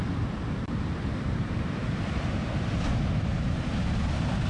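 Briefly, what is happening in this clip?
Ocean surf breaking and washing up a sandy beach, a steady rushing of waves, with wind buffeting the microphone as a low rumble underneath.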